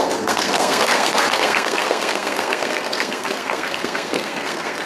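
Audience applauding: many hands clapping together, starting suddenly and slowly dying down.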